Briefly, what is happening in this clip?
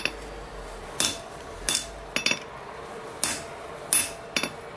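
Hand hammer striking hot steel on an anvil while forging a dragon head. Each blow is sharp, with a short metallic ring.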